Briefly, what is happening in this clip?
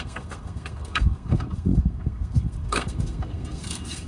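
Irregular metal clinks and rattles of a steel trailer hitch being held up and worked into place against a car's underbody.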